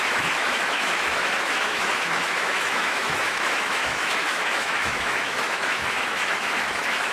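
A large audience applauding steadily, welcoming the guest speaker after his introduction.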